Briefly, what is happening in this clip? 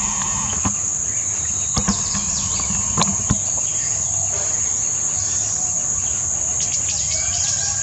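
Steady high-pitched insect chorus, with a few short sharp knocks scattered through it.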